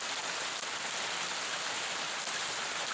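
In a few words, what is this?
rain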